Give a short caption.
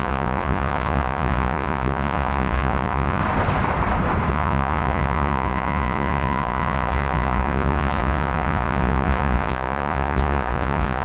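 Kitakyushu Monorail straddle-beam train running between stations, heard from inside the car: a steady rumble of its rubber tyres on the concrete guideway.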